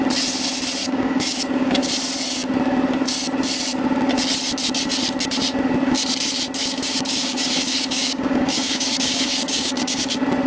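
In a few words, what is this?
disc sander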